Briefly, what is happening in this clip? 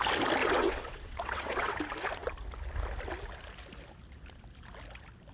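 Water sloshing and swishing around a person's legs as they wade through shallow water in waders, in irregular surges with each stride.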